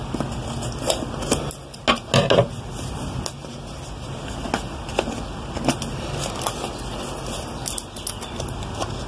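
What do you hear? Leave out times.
Scissors snipping and plastic packaging being cut, torn and peeled off a rolled diamond-painting canvas: many small scattered clicks and crinkles.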